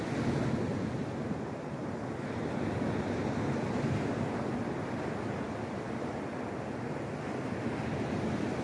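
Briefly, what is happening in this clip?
Ocean surf.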